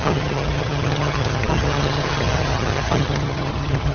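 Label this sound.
rain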